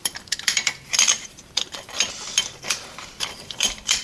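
About a dozen sharp metallic clicks and clinks, irregularly spaced, from a rear disc-brake caliper and its hardware being handled as the caliper is slid back over new brake pads.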